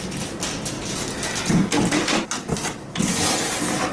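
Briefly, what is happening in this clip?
Plastic toys and packaging being handled and put into a cardboard box.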